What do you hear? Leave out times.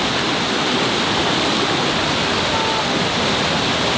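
Fast-flowing river rushing steadily, a continuous wash of water noise.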